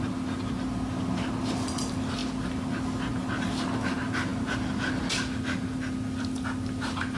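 A Samoyed panting with quick, short breaths, over a steady low hum.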